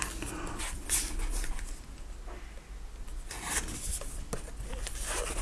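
Hands handling a Maono PD100X microphone: irregular rubbing, scraping and rustling against its body and foam cover, with a few short scratchy bursts.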